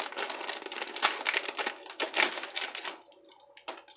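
Thin clear plastic bag crinkling as it is cut open with scissors: dense rustling for about three and a half seconds, then a few lighter crackles.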